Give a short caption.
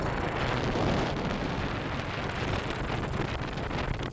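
Heavy wind buffeting the microphone over the steady low drone of a quad (ATV) engine while riding.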